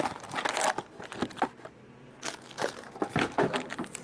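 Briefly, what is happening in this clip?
Paper and foil wrappers rustling and crinkling as a trading-card box is unpacked by hand, with scattered light clicks and knocks.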